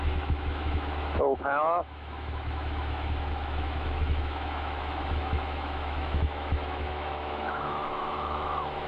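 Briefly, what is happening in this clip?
Van's RV-6A's four-cylinder engine and fixed-pitch propeller running at takeoff power during the takeoff roll, a steady drone heard from inside the cockpit.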